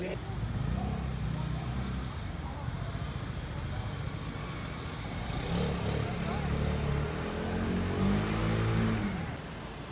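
City street ambience: a motor vehicle engine running close by, with faint background voices. The engine grows louder in the second half and drops away just before the end.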